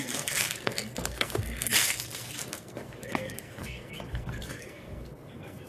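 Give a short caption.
Trading-card pack wrappers being torn open and crinkled.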